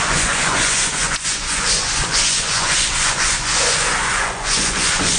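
A cloth duster rubbed quickly back and forth across a chalkboard, erasing chalk writing: a continuous scratchy swishing made of rapid strokes.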